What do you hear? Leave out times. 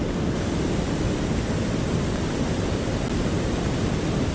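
Steady rushing of water from the stepped cascade at the head of an urban stream and the shallow stone channel below it.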